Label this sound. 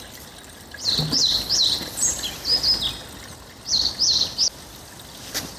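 songbirds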